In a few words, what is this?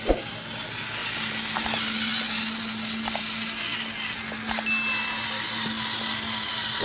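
RC tractor motor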